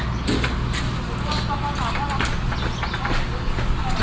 順全機車行, Jinlun, Taimali Township - Motorcycle repair shop
Motorcycle repair shop, Traffic sound, Bird cry
Binaural recordings, Sony PCM D100+ Soundman OKM II